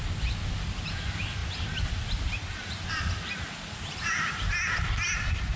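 Wild birds calling in a chattering series of short, wavering calls that grow more frequent from about halfway through, over a low rumble of wind on the microphone.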